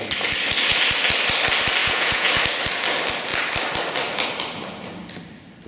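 Audience applauding in a room, with one pair of hands clapping close to the microphone about five times a second. The applause dies away about four and a half seconds in.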